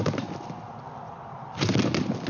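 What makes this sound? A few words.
wild turkey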